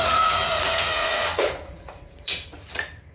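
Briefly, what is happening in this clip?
Small electric hydraulic log splitter humming as its ram pushes into a log.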